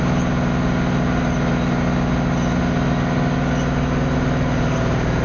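Engine of a soil-nail drill rig running steadily while its auger drills into the soil face, with a slight change in pitch about four and a half seconds in.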